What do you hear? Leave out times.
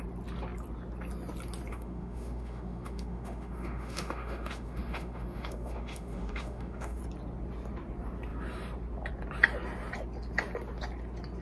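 Close-up chewing and biting of KFC fried chicken tenders and fries, with many small irregular crunches and mouth clicks.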